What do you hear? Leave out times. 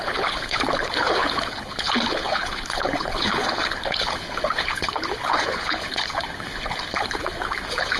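Kayak paddle strokes in calm water: repeated splashes of the blades, with water dripping and trickling off them between strokes.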